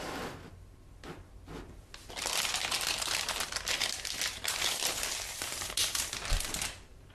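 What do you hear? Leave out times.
Paper wrapping crinkling and rustling as it is unfolded by hand from around a mechanical keyboard's plate.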